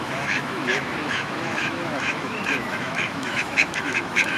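Mallard ducks quacking: a steady run of short quacks, about two or three a second.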